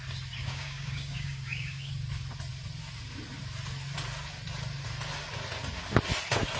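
Jungle ambience with a steady hiss, a few bird chirps and a low hum that stops about five and a half seconds in; near the end, a few sharp snaps and rustles as an Asian elephant pushes through the undergrowth.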